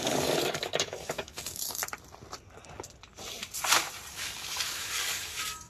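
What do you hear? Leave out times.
Shovel scooping and dumping crushed-stone ballast beside the track ties: gravel crunching and small stones rattling in several separate scoops.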